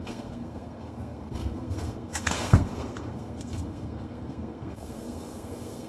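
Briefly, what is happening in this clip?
Kitchen handling sounds: metal tongs working in a stainless-steel bowl.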